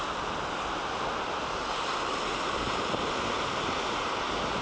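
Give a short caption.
Atlantic Ocean surf breaking and washing up on a sandy beach: a steady rush of waves.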